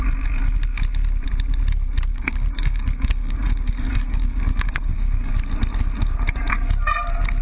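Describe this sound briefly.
Mountain bike rolling fast down a gravel track, picked up by a bike-mounted action camera: a steady deep wind-and-road rumble with scattered clicks and rattles of the tyres and bike over loose stones.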